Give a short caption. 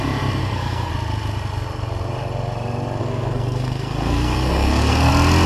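Yamaha XT 500's air-cooled single-cylinder four-stroke engine pulling the bike along a climbing road.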